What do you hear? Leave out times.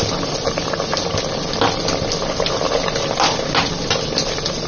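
Chicken biryani gravy boiling in a pot, bubbling steadily, while a steel ladle stirs it and clicks sharply against the pot now and then.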